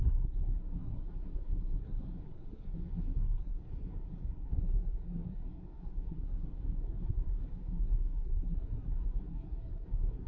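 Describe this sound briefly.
Steady low rumble of a car cruising on a wet road, heard inside the cabin, with a hiss of spray and three brief thumps.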